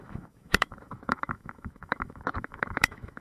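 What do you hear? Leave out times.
Camera mounted on a running dog's back, jostling and knocking in its mount: a rapid, uneven stream of thumps and rubbing with sharp clicks.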